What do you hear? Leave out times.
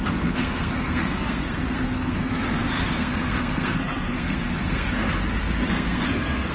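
Freight train of cement silo tank wagons rolling steadily past, a constant low rumble with wheel clicks over the rails.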